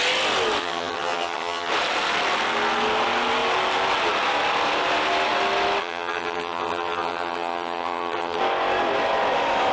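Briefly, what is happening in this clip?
Drag race car's engine at full throttle accelerating down the strip. The pitch climbs and drops back sharply a few times as it shifts gears.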